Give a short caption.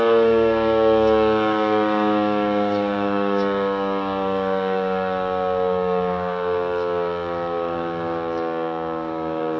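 Helin L141 rotary civil-defence siren, built 1942, holding a steady high tone.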